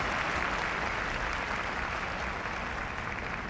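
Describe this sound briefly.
Arena audience applauding, a dense patter of many hands that gradually dies away.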